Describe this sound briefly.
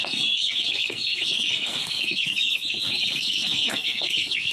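A crowd of baby chicks peeping nonstop, many high chirps overlapping into one continuous din, with small clicks and knocks underneath.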